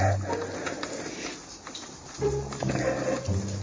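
A man humming softly and low in the second half, otherwise quiet.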